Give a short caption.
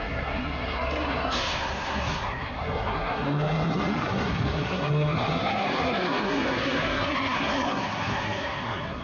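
Heavy road vehicle on a city street, engine running and rising in pitch as it pulls away, over steady traffic noise.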